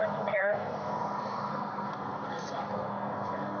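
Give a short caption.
Clicks and knocks of equipment handled against a body-worn camera.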